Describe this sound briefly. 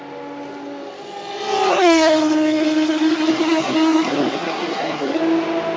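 Ferrari XX-programme track car's V12 engine running hard down a wet straight.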